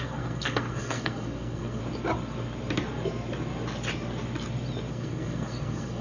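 Close-up eating sounds: chewing pig intestine kilawin, with short wet mouth clicks and smacks coming irregularly about once a second over a low steady hum.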